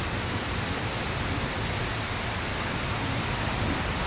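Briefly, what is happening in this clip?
An insect chirping in the grass.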